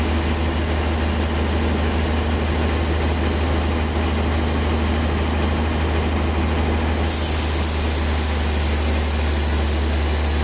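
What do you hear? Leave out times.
Large sawmill band saw running with a steady low hum as its blade saws lengthwise through a trembesi (rain tree) log.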